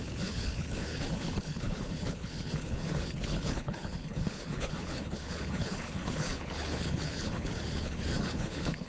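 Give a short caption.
Wind rushing over the microphone and mountain-bike tyres rolling over gravel at speed, a steady low rumble, with frequent small clicks and knocks from the bike going over the rough surface.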